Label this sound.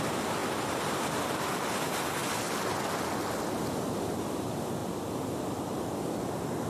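ocean waves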